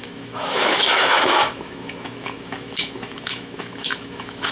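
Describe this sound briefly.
Close-miked chewing with many short wet mouth clicks.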